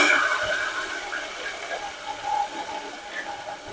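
Steel mixer-grinder jar knocking and scraping against an aluminium cooking pot as ground paste is emptied into it: a clatter at the start that fades into faint metallic ringing.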